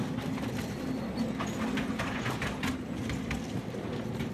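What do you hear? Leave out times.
Quarter-scale riding train rolling along its track: a steady motor hum under the rumble of the cars, with the wheels clicking over rail joints now and then.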